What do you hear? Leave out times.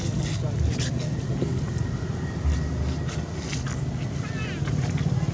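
A steady low rumble, with people's voices in the background too faint to make out and a few scattered clicks.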